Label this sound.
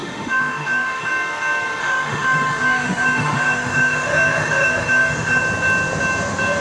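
train horn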